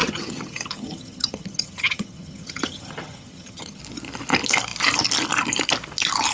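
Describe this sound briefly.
Close-miked chewing and eating sounds: a dense run of small wet, crackly mouth clicks as egg-and-rice with melted cheese and pork sauce is eaten. At times a knife and fork cut through the rice and touch the plate.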